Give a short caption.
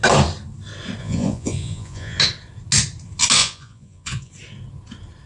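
Handling noise close to the microphone.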